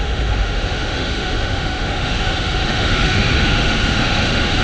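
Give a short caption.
Steady engine drone and wind rush inside a Pilatus jump plane's cabin with the side door open.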